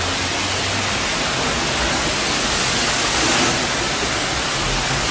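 Heavy tropical downpour and flash floodwater pouring through a street, a loud steady hiss.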